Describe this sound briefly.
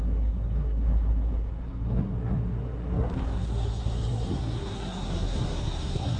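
Game-fishing boat's motor running under way, a steady low hum mixed with wind and water noise.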